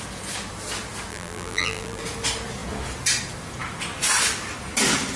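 A cockatiel gives one short, soft, wavering chirp about one and a half seconds in. A few brief scrapes and knocks follow, the loudest near the end.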